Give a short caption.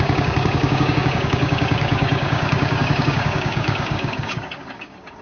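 1954 Ariel NH 350cc single-cylinder four-stroke motorcycle engine idling with a steady, evenly spaced firing beat.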